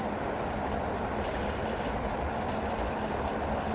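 Steady low background rumble with a faint hum, even throughout, with no distinct events.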